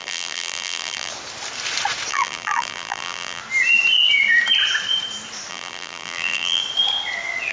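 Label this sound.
puppy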